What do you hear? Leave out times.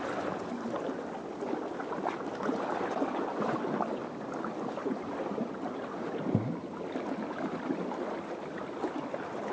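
Sea water washing against shore rocks.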